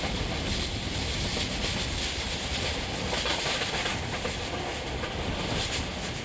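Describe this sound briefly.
Class 614 diesel multiple unit running along the line, its wheels clicking over rail joints in a quick clickety-clack over a steady rolling rumble. It is heard close up from an open window at the side of the train.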